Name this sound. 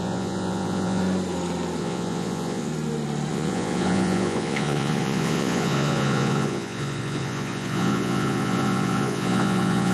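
diesel engine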